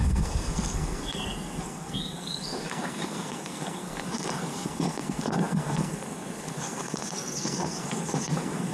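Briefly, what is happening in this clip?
Footsteps through long grass and undergrowth, uneven and irregular, with leaves and stems brushing.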